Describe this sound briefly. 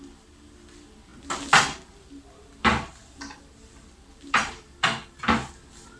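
Ceramic mugs and sublimation mug clamps knocking and clattering together as the clamps are fitted onto the mugs. The knocks come irregularly.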